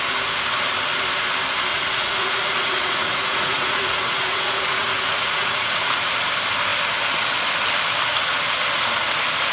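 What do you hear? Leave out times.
Chicken pieces frying with curry paste in an aluminium electric wok: a steady sizzle, with a couple of faint low knocks.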